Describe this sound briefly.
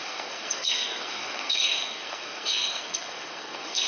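American robin alarm calls.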